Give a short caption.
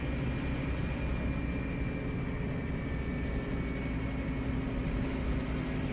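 Scania CN230UB OmniCity bus heard from inside the passenger saloon while under way: the rear-mounted diesel engine's drone mixed with road and body noise.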